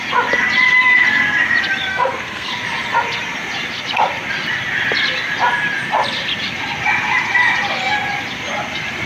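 A rooster crowing: one long crow starting about half a second in and another near the end, with short bird chirps in between.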